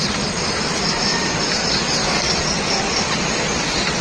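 Insects chirping steadily and faintly: a high-pitched pulsing trill of several beats a second.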